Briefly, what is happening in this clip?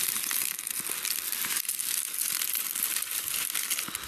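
Kindling fire catching: lit birch bark and dry twigs crackling and crinkling steadily as they burn, with the bark and sticks being handled.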